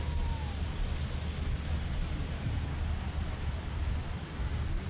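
Steady outdoor rushing noise with a fluttering low rumble, and a faint brief whistle-like glide early on.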